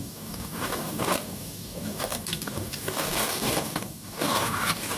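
Light rustling and crinkling with scattered small clicks, in several short spells, as things are handled on a table.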